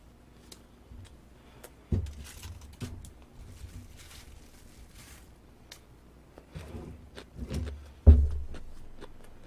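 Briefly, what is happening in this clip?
Handling sounds at a table while eating.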